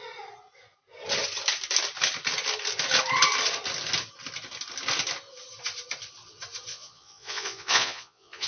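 A plastic packet crinkling and crackling in the hands, a rapid run of sharp crackles, with children's voices calling out twice in the background.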